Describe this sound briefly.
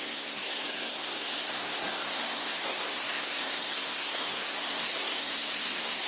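Multi-tiered waterfall pouring down rock ledges into a foaming pool: a steady, loud rush of falling water.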